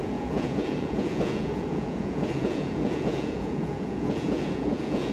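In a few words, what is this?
electric train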